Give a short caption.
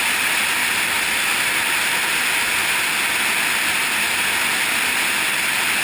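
Underground cave stream rushing over waterfalls and cascades: a steady, loud rush of white water with no break.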